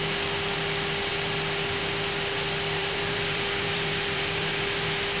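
Steady hiss with a constant hum on the Airbus A320's cockpit radio and intercom audio, heard in a pause between air traffic control transmissions.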